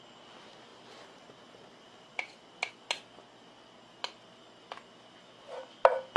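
Minced garlic frying faintly in oil in a frying pan, then several sharp clicks of utensils tapping the small dish and pan. Near the end a wooden spatula knocks and stirs in the pan.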